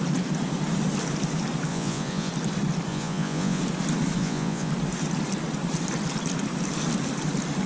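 Choppy lake water lapping and splashing against a flooded bank, with wind rumbling on the microphone. It is a steady wash, flecked with small, irregular splashes.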